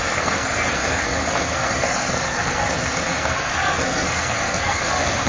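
A tractor-driven threshing machine running steadily under load as crop sheaves are fed in. The New Holland tractor's diesel engine runs low beneath the dense, even noise of the thresher drum.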